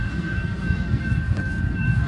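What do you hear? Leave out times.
Union Pacific double-stack container freight train rolling past a grade crossing: a steady rumble of wheels on rail, heard from inside a car.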